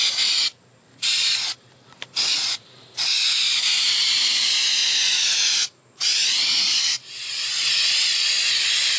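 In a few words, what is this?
spray can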